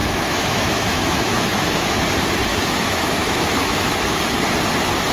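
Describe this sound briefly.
Shallow river rushing over rocks in riffles: a steady rush and splash of flowing water.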